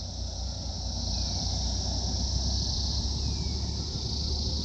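Steady, high-pitched chirring of a cricket chorus over a low rumble; it cuts off suddenly at the very end.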